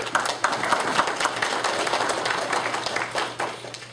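Audience applauding: a dense patter of many hands clapping that dies away near the end.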